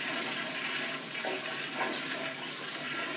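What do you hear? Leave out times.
Commercial toilet flushing without stopping: water rushes and swirls steadily into the bowl with no pause. The flush will not shut off, a malfunction of the flush valve.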